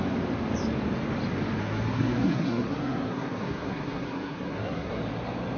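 Low engine hum of a passing motor vehicle over steady outdoor rushing noise, loudest about two seconds in and then fading, with faint short high chirps now and then.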